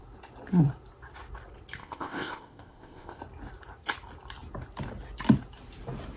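A person eating pho close to the microphone: scattered chewing and mouth clicks, with a brief low pitched sound about a second in.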